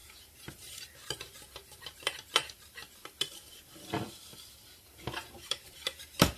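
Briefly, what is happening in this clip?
Chocolate icing being stirred in a small saucepan over low heat, the utensil scraping and tapping irregularly against the pan.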